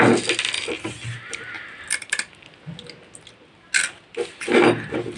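Nesquik cereal balls clinking and rattling against a small ceramic bowl as a hand scoops them out, in sudden bursts near the start and again about three and a half and four and a half seconds in.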